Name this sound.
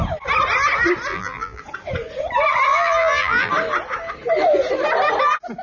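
laughter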